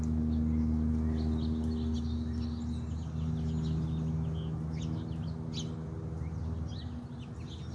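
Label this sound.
songbird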